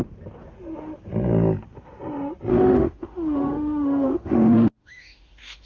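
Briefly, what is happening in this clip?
A run of animal calls in three clips.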